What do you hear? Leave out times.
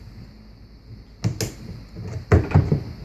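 Scattered sharp clicks and knocks, with handling rustle, as hose-clamp pliers work a spring hose clamp onto a dishwasher's corrugated plastic drain hose.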